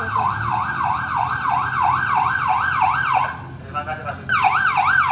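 Police car siren in a fast yelp, its pitch sweeping up and down about three times a second. It cuts out briefly about three and a half seconds in, then starts again.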